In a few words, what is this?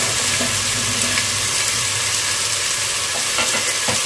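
frying onions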